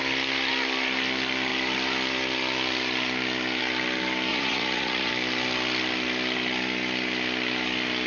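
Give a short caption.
Swaraj 744 FE tractor's three-cylinder diesel engine running hard at steady high revs under heavy load, pulling through deep sand; the pitch holds level throughout.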